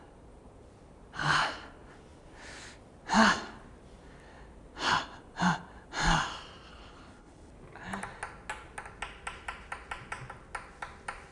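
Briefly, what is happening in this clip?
Ping-pong ball clicking against paddles and a wooden tabletop: scattered single taps.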